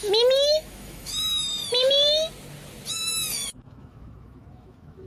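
Kitten meowing repeatedly: about five meows in quick succession, some rising in pitch and some arching up and down. The meowing stops a little after three and a half seconds in.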